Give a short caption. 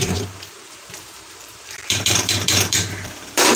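Metal ladle stirring in a metal pot of thick liquid.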